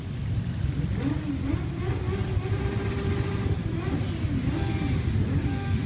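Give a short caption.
A column of motorcycles and sidecar outfits rides past at low speed, engines running in a continuous rumble. Now and then one revs.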